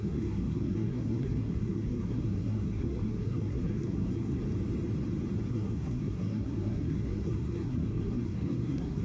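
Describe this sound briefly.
Steady low rumble of an airliner's engines and rushing air, heard inside the passenger cabin during the descent to land.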